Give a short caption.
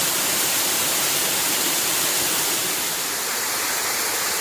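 Water cascading down a multi-drop waterfall over rock ledges.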